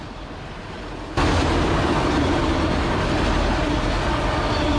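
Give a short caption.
BNSF freight train of autorack cars rolling past close by: a loud, steady rolling noise of steel wheels on rail.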